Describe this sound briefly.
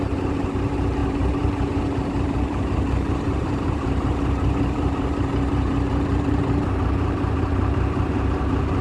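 Concrete mixer truck's diesel engine running steadily at idle.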